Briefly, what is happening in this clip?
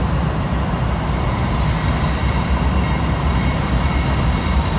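BNSF diesel-led freight train approaching on a curve.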